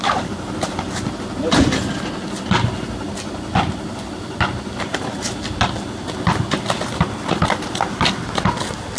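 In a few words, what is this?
basketball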